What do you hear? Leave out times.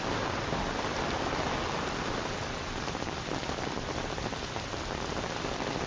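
Heavy rain pouring steadily onto paved sidewalk and street, a dense, unbroken hiss.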